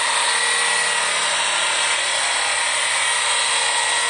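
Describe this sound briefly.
Handheld electric brush sander running along a wooden board, its spinning brush scouring out the soft grain to raise the wood figure (ukezukuri). A steady high motor whine over a scrubbing noise.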